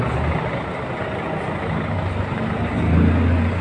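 City street traffic with a vehicle engine running nearby, its low hum growing louder about three seconds in.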